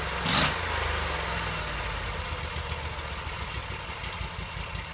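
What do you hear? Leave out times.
Freshly rebuilt Briggs & Stratton Vanguard V-twin mud-motor engine, with a performance cam and gutted exhaust, on its final test run. It is held at raised revs.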